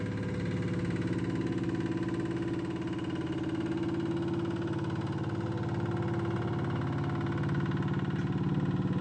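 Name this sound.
road roller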